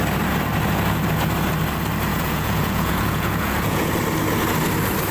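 Sonalika 50 DI tractor's 52 hp three-cylinder diesel engine running steadily. The deepest part of the rumble thins out about three and a half seconds in.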